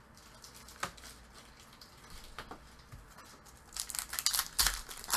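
Trading cards being handled and set down on a table mat: one light click about a second in, then soft rustling and clicks that grow busier in the last two seconds.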